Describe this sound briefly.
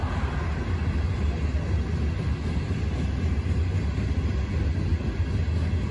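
Norfolk Southern coal train's cars rolling past: a loud, steady rumble of steel wheels on the rails.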